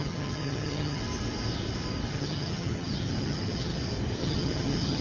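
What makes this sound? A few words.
insects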